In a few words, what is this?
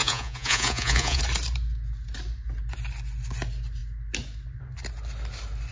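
card pack wrapper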